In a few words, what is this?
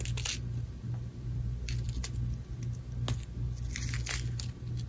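plastic bag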